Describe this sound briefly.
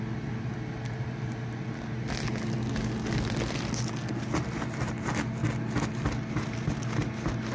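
Zip-top plastic bag crinkling and rustling as fish fillets are shaken in cornmeal breading.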